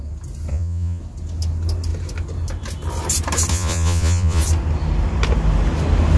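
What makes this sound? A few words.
truck engine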